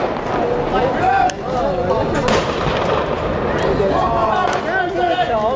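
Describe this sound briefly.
Black-powder muskets firing blanks in a mock battle.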